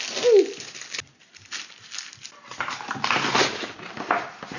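Packaging being handled during unboxing: crinkling and rustling of wrapping, strongest in the second half. A brief falling vocal sound comes about half a second in.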